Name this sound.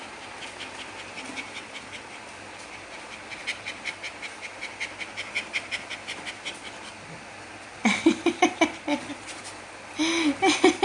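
dog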